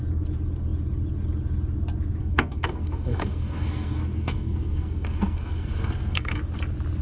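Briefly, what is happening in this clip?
Steady low drone of a party boat's engine.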